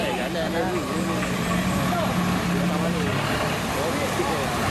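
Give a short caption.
A competition off-road 4x4 hauling itself up a steep muddy bank on its winch line: a steady motor drone that shifts in pitch now and then, under many voices talking and calling out.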